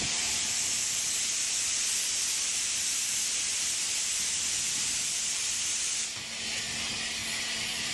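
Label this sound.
steam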